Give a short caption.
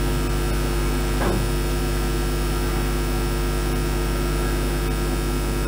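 Steady electrical mains hum with its overtones under a faint hiss, picked up by the recording microphone.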